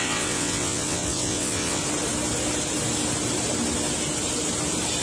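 Steady workshop background noise: an even hiss with a constant low hum underneath, swelling briefly just after the start.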